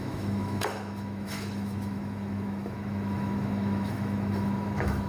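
A steady low machine hum throughout, with two sharp knocks of a knife against a plastic cutting board, one about a second in and one near the end, while a lamb leg is being boned.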